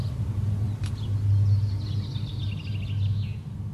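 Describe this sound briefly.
Low, steady hum of a quadcopter's motors and propellers.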